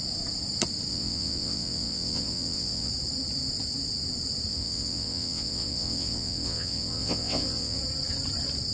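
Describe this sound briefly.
A steady high-pitched insect chorus drones throughout.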